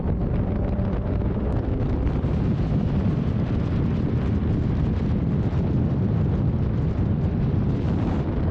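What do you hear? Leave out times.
Sport motorcycle riding along, with heavy wind rushing over the microphone.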